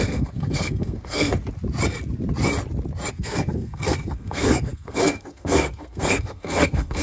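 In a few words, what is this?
hide scraper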